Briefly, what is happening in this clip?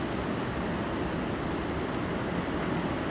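Steady rush of fast, churning river current in the tailwater just below a hydroelectric dam.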